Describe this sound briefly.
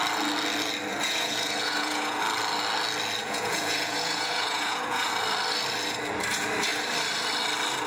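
Wood lathe running while a hand-held turning tool cuts a spinning maple burl blank down to round: a steady scraping cut with steady tones from the lathe underneath.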